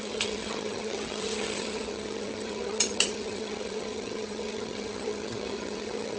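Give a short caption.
A steady low hum of operating-room equipment with a few sharp metallic clicks of surgical instruments (needle holders and forceps) being handled while an incision is sutured.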